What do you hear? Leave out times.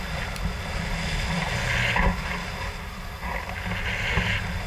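Wind rushing over the camera microphone of a paraglider in flight, a steady low rumble broken by about eight sharp knocks.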